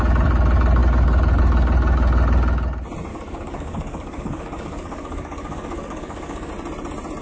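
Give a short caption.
Tractor engine running steadily.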